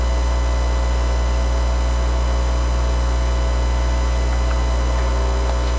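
A steady low electrical hum with nothing else happening: the background noise floor of the recording.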